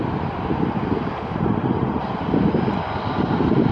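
Twin jet engines of an easyJet Airbus A320-family airliner running at low taxi power as it rolls past, a steady jet rumble.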